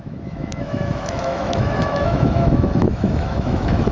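Wind buffeting an outdoor microphone, a gusty rumble that grows louder, with a faint steady higher tone behind it for a second or two and a couple of light clicks.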